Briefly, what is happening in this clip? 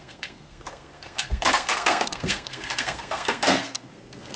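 A house window being shoved open.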